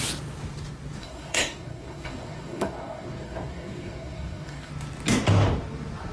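Closet handling sounds over a faint steady hum: a sharp click about one and a half seconds in, a fainter one near three seconds, and a closet door shutting with a double thump about five and a half seconds in.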